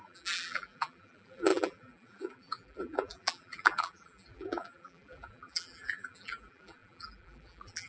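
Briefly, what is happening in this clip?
A person biting and chewing slate pencils close to the microphone: irregular crisp crunches that come in short clusters with pauses between.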